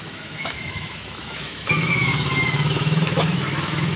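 A small motorcycle engine running close by, coming in suddenly about two seconds in as a steady, pulsing drone with a faint high whine; before that, only low street background.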